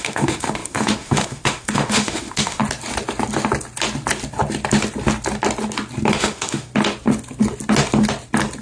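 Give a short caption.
Plastic spatula stirring a thick, sticky slime mixture of glue and cornstarch in a plastic tub, making a rapid, irregular run of wet clicks and crackles.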